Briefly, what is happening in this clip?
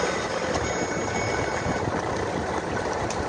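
Strong wind rushing and buffeting the microphone, swelling and easing unevenly, over the steady noise of a vehicle driving along slowly.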